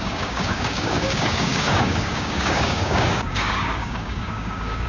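Heavy rumbling crash of a concrete mixer truck going over the edge of a track. About three and a half seconds in it breaks off, and workshop noise with a steady thin whine follows.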